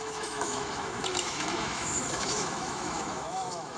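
Ice hockey game noise in an arena: a steady rush of skates on the ice, with voices calling out and a few sharp stick clacks a little over a second in.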